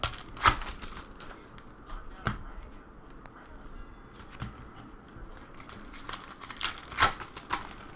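Foil wrappers of Bowman Draft trading-card packs being torn open and crinkled by hand: a series of sharp crackles and rips, with the loudest about half a second in and again near the end, and the cards handled in between.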